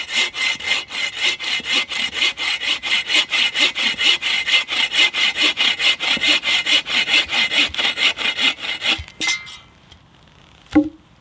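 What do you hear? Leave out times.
A bow saw cutting through a branch laid across a log, in two bouts of rhythmic back-and-forth strokes. The first bout starts softly and grows louder.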